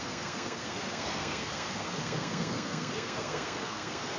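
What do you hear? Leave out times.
Steady rushing of water in a boat ride's water channel, with faint voices in it.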